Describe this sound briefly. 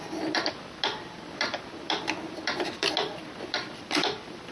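Antique c1900 stag's head cuckoo clock ticking steadily.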